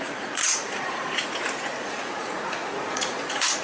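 Close-up eating sounds of chicken biryani being chewed, eaten by hand: small wet mouth clicks, with two louder, short crisp smacks about half a second in and again near the end.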